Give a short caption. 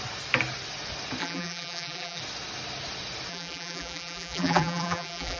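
Wooden spoon stirring butter and oil melting in a frying pan.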